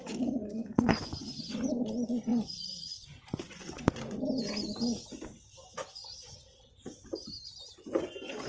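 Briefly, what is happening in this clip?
Domestic pigeons cooing over and over, mixed with higher-pitched chirping and scattered sharp knocks.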